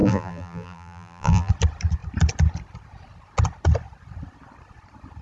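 Computer keyboard keystrokes: a few clicks at the start, a quick run of about eight keys in the middle, and two more about two seconds later, with quiet in between.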